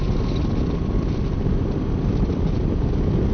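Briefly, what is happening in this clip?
Triumph Tiger 800's three-cylinder engine running while riding, its note rising and falling gently with the throttle, half buried under heavy wind rush on the microphone.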